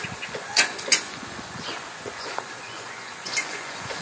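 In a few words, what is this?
wrench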